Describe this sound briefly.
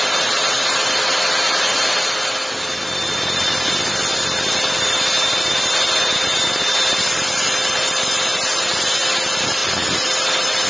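Cordless drill driving screws in short bursts, its pitch rising and falling with trigger speed.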